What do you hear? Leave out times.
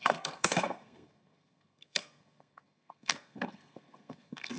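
Plastic shrink-wrap on an iPad 2 box being split and torn off.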